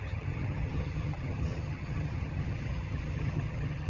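Power-folding fabric roof of an Aston Martin DB11 Volante running through the end of its lowering cycle, the mechanism working as the tonneau cover closes over the stowed roof, against a low, uneven rumble.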